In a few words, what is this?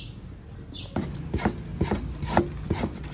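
stirring stick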